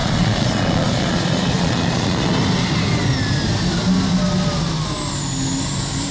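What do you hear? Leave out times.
A 5,800 lb modified pulling tractor's engine runs steadily at the line.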